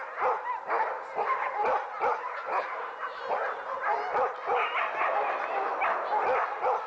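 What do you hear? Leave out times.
Dogs barking over and over, with sharp barks coming irregularly throughout and higher yelps mixed in.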